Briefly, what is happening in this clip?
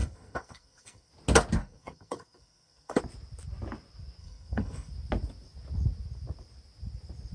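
Irregular knocks and clicks of footsteps on wooden steps and boards, mixed with handling bumps on the phone.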